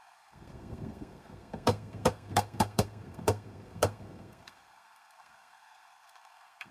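Seven sharp knocks in quick, uneven succession over about two seconds: nails being driven to fasten a board of lap siding to the wall.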